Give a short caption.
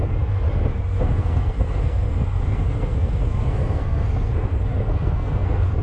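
Wind buffeting the microphone of a camera carried on a moving bicycle: a loud, steady low rumble.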